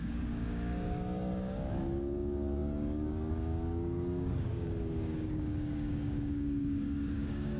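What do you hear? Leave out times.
Aprilia Tuono V4 1100's 65-degree V4 engine ridden hard on track, heard from on board over steady wind rush.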